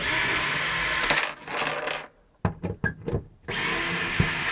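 Handheld power drill run in three short bursts, about a second each, backing out the screws of a wooden access panel, with small clicks and knocks between the bursts.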